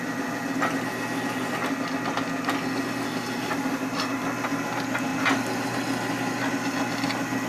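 Old Sears drill press running steadily while a countersink bit deburrs the holes of a motorcycle brake rotor, with a few short sharp clicks and scrapes as the cutter bites into the metal.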